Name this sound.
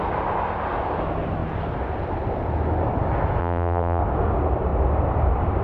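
jet engine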